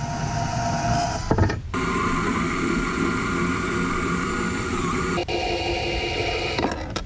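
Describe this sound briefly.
Cordless threaded-rod cutter running as it shears 3/8-inch threaded rod: a steady motor whir that stops abruptly a few times.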